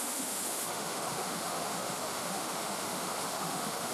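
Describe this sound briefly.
Steady rush of falling water from a small waterfall spilling down a mossy rock face into its stream.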